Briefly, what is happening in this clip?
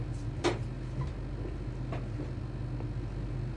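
A few knocks.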